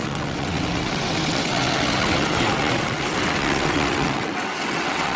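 A motor vehicle's engine running steadily: a low hum under a broad hiss, growing slightly louder about a second in.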